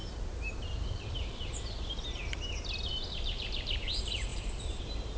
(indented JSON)
{
  "title": "Unnamed Road, Črniče, Slovenia - Veliki Rob",
  "date": "2020-06-28 08:04:00",
  "description": "Two meters from the top of the hill. You can hear wind and birds. Microphones where placed on a bush. Mic: Lom Usi Pro.",
  "latitude": "45.93",
  "longitude": "13.80",
  "altitude": "1211",
  "timezone": "Europe/Ljubljana"
}